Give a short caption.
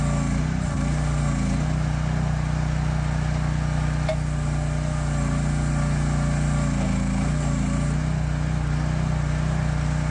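Small Briggs & Stratton gasoline engine of a mini excavator running at a steady speed as the boom and bucket are worked.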